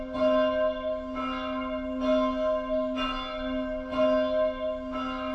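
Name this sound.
bell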